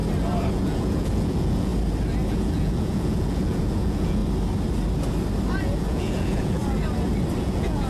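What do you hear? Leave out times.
Steady low roar of a Boeing 757-200's engines and rushing air, heard from inside the passenger cabin during the descent to land.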